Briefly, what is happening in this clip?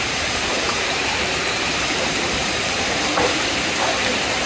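Steady hiss of water pouring into a pool from a small spillway.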